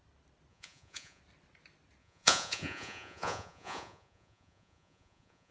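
A sealant cartridge being handled and put down: two light clicks, then a sharp clack a little under two and a half seconds in, followed by a second or so of knocking and rustling.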